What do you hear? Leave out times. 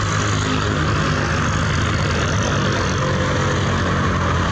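Boeing 767-300 freighter's twin jet engines running at taxi power: a steady, loud rumble and whine.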